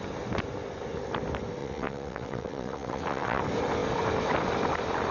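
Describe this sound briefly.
Hired quad bike's engine running steadily while riding along a road, with heavy wind buffeting on the microphone.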